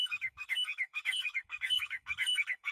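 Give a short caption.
Caged grey francolin (teetar) calling.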